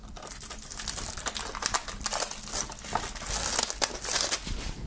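Cellophane shrink-wrap crinkling and crackling as it is peeled off a plastic DVD case, the crackles thickest in the middle.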